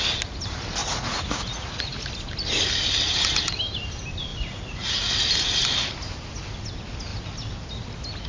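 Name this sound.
fishing reel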